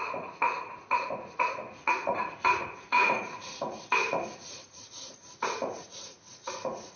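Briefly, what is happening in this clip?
Stone roller (nora) scraped back and forth on a flat stone grinding slab (shil), grinding poppy seeds, mustard seeds and chillies into a wet spice paste.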